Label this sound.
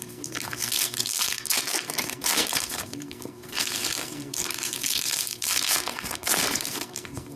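foil wrapper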